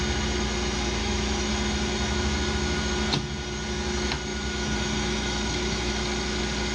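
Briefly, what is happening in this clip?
Metal lathe running, turning the outside diameter of a round metal part to take out a taper: a steady motor and gear whine.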